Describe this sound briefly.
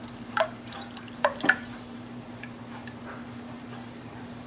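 Oat milk dripping into a glass.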